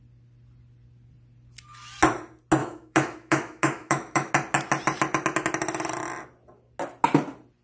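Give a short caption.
A small ball dropped from a LEGO Spike Prime robot claw bounces on a wooden table. The knocks come faster and faster until they run together into a rattle and stop, and two more knocks follow.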